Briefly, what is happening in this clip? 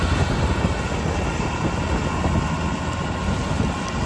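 John Deere tractor's diesel engine running steadily under load as it pulls a disc tillage implement through corn stalks, with a faint whine that wavers in pitch now and then.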